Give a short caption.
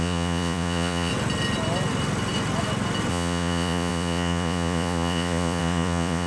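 Motorized sugarcane juice crusher running steadily as it presses cane, its engine hum continuous.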